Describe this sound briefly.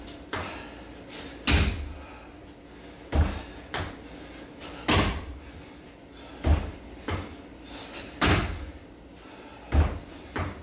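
Repeated box jumps on a homemade wooden plyometric box.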